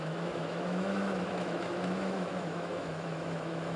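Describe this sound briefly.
Countertop blender motor running at full speed, puréeing a watery mix of chillies, garlic and coriander into Thai seafood dipping sauce.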